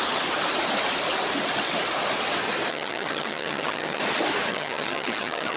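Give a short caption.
Shallow, rocky river running over stones in small riffles: a steady rush of flowing water.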